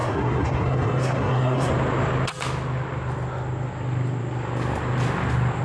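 Steady low outdoor hum with a rushing background, broken by one sharp crack about two seconds in.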